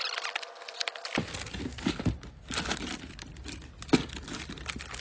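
Clear plastic bags of model kit parts crinkling and rustling as they are handled, with scattered sharp clicks and light knocks of the parts.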